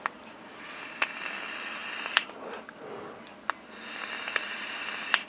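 Two quiet draws on a Joyetech Exceed Edge pod vape while it is on charge, each a soft hiss of air through its narrow mouth-to-lung air hole lasting about a second and a half, with light clicks of handling between them: a test of whether it fires in pass-through mode while charging.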